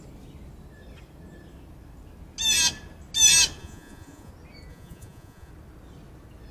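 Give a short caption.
Five loud, short, harsh bird calls: a pair, a single.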